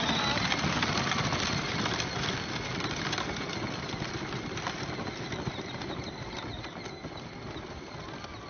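Peg-Perego Polaris electric ride-on quad pulling away in its fast setting: a motor whine that rises at the start, with the tyres rolling over dirt. The sound fades steadily as the quad drives off.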